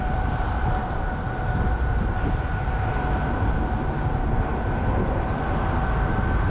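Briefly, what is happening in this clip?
Road and wind noise from a car driving along a city street, heard from a low outside camera mount.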